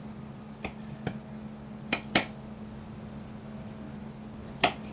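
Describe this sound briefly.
Steel kitchen knife cutting a baked key lime pie, its blade clinking against the ceramic plate in about nine sharp, separate clicks, over a steady low hum.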